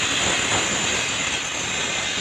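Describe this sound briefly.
Loud, steady rushing hiss that starts suddenly.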